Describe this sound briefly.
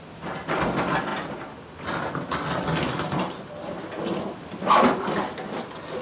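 Excavator diesel running steadily at a track demolition.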